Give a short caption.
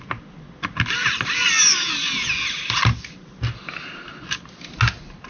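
Pen-style electric precision screwdriver whirring in three short runs, driving the screws that close a hot glue gun's plastic housing, its motor pitch sliding as each screw turns. Small clicks and knocks from handling the tool and the glue gun between the runs.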